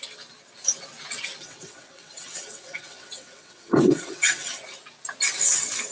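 Kitchen clatter: light clinks of glassware and dishes, with a louder knock on the counter about three and a half seconds in.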